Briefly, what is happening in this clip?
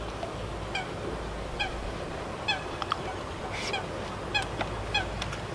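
Geese honking somewhere on the lake.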